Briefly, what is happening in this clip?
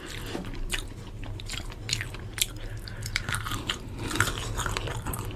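Close-up chewing and wet mouth sounds of rice and chicken curry being eaten by hand, with many short, sharp clicks scattered throughout, over a steady low hum.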